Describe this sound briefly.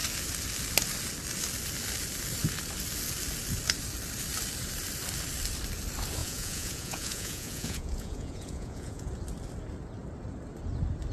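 Rack of ribs sizzling on a grill grate over campfire coals, with scattered sharp crackles.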